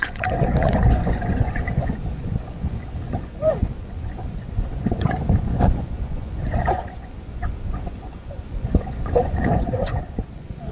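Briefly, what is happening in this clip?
Muffled underwater sound: low rumbling water movement in several surges, with scattered sharp clicks and knocks.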